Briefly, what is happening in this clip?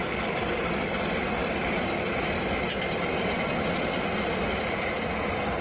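Jet airliner engines at takeoff thrust during the takeoff roll.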